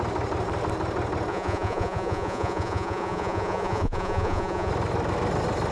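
Massey Ferguson 260 tractor's three-cylinder diesel engine running steadily while it pulls a tine cultivator through sandy soil, with one sharp knock about four seconds in.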